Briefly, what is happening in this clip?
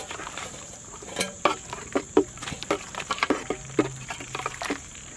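Cumin seeds, black pepper and curry leaves sizzling and crackling in hot ghee as a tadka fries, with a steady hiss and many small pops.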